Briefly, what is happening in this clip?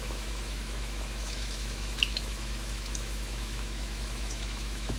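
Marinated chicken pieces deep-frying in hot oil in a steel wok: a steady bubbling hiss with scattered small pops and crackles.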